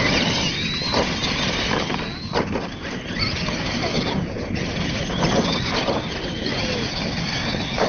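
Radio-controlled monster trucks launching and racing over dirt, their electric motors and gears giving a high, wavering whine over the rumble of the tyres, with a few short knocks.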